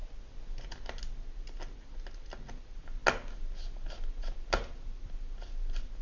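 Small clicks and taps of hands seating a 2.5-inch laptop hard drive in an opened MacBook's drive bay, metal and plastic parts knocking together, with two louder clicks about three and a half and four and a half seconds in.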